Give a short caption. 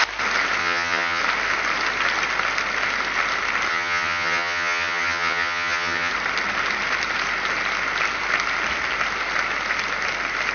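Large audience applauding: a dense, steady patter of many hands clapping.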